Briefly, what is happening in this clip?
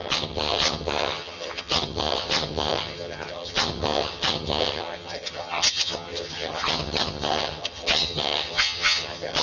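Pistol fired in fast strings of shots at a practical-shooting stage, many shots close together.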